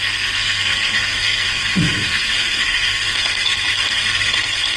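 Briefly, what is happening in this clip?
Steady hiss.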